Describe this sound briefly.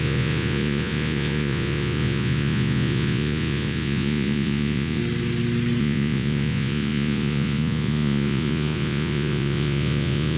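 Scag walk-behind mower's engine running steadily while cutting grass. It fades a little as the mower moves away.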